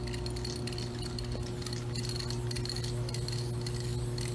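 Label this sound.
spray can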